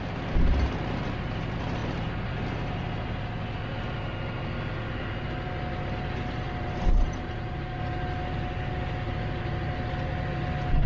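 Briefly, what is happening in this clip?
Tractor engine running steadily, heard from inside the cab, with a faint steady whine. Four short, loud, low thumps break through.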